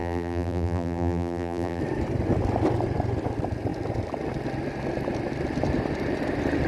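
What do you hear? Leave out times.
A motor vehicle's engine running steadily while on the move, with a faint high whine and a few sharp knocks.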